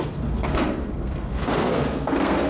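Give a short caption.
Steady low drone of an aircraft cabin, with several rough, noisy bursts over it.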